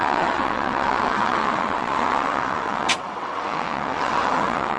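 Road traffic noise, a steady rush that swells in the first couple of seconds as if a car is going by, with one sharp click about three seconds in.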